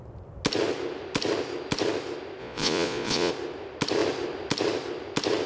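Brownells BRN-Proto AR-15 replica rifle firing 5.56 mm M193 ball in rapid semi-automatic fire. About ten sharp shots, starting about half a second in, come roughly every two-thirds of a second, each trailing off in a short echo.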